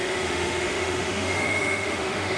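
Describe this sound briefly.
Steenbergen Hollanddrain EGS 3000 drainage trencher at work.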